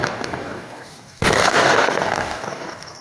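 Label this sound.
fireworks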